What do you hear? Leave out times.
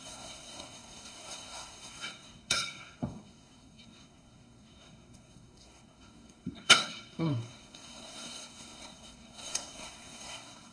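A person eating a sub sandwich: quiet chewing and small handling sounds, with a few short clinks of tableware.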